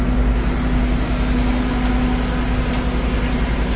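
Airport apron shuttle bus running, heard from inside its crowded cabin: a steady engine rumble with a constant low hum.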